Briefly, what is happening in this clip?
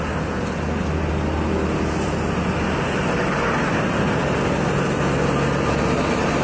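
Heavy diesel trucks approaching and passing close by, one of them hauling a crane.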